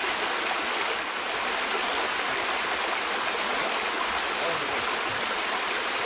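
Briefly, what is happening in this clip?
Shallow forest stream running over rocks, a steady rushing water sound, with a steady high-pitched hum above it.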